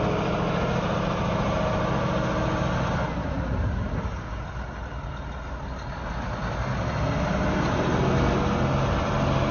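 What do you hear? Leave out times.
Volvo A40G articulated dump truck's diesel engine running as the truck drives, its pitch rising and falling several times with throttle and gear changes.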